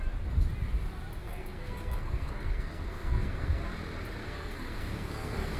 Walking through the old neighborhoods, Walking on the street, About to be completely demolished the old community, Binaural recordings, Zoom H6+ Soundman OKM II
Huangpu, Shanghai, China, 1 December, 12:41